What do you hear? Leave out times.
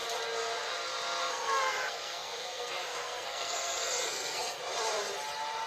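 Motorcycle engines racing in a film chase scene, heard through a television's speaker: a thin sound with no bass, with a few rising revs.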